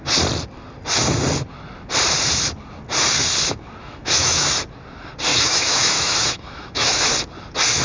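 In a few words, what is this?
breathing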